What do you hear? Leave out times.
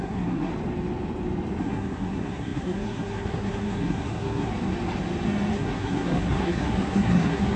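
Düsseldorf Airport SkyTrain (H-Bahn suspended monorail) car running along its overhead guideway, heard from inside the car.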